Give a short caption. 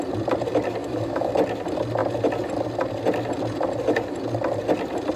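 Janome electric sewing machine running slowly, stitching a button on with a zigzag stitch set to zero stitch length: a steady motor hum with a sharp click on each stitch as the needle swings between the button's holes.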